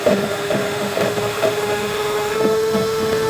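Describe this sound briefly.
Electric hand mixer running steadily, its twin steel beaters whipping cream, with a constant motor whine.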